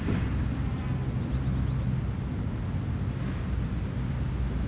Soundscapes > Urban
Splott - Distant Industry Flies Rumbles - Splott Beach
wales, fieldrecording, splott